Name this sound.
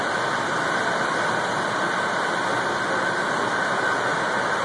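server fans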